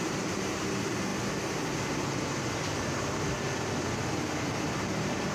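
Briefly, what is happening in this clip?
Ship's centrifugal fuel oil purifiers running in the purifier room: a loud, steady machinery din with a low, even hum.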